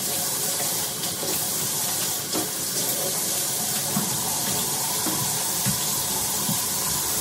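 Bathroom sink faucet running steadily, with occasional light knocks and wiping of a sponge on the countertop around it.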